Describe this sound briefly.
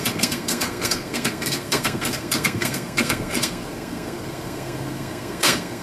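Hard plastic clicks from the switches, buttons and knobs of a 1985 Emerson portable TV / AM-FM radio / cassette player being worked by hand.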